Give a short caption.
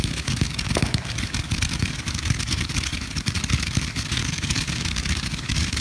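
Ground-fired fireworks, many Roman candles at once, popping rapidly as they shoot their stars up, with a dense stream of bangs and crackle and brief bursts of hissing.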